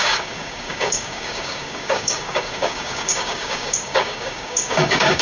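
A wren giving short, high chip calls about once a second: agitated alarm calling. A short burst of scraping near the end is the loudest sound.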